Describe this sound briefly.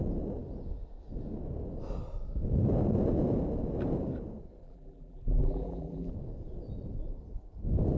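Wind buffeting the action camera's microphone while a rope jumper swings on the rope below a tall tower. The rumble swells and fades repeatedly with the swing.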